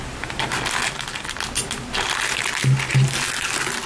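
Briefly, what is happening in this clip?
Clear plastic packaging crinkling irregularly as sealed knife kits in plastic bags are handled and shifted.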